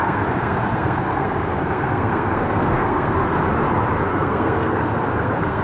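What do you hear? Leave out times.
Steady, even rumble of distant traffic.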